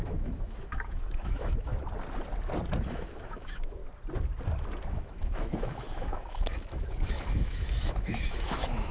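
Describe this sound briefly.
Wind buffeting the microphone on a small fishing boat on choppy water.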